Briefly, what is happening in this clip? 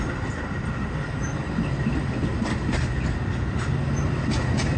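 Metra bilevel commuter train passing close by, growing louder as the cars go by: steel wheels rumbling and clicking on the rails, with some wheel squeal.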